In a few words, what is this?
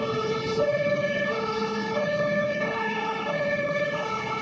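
siren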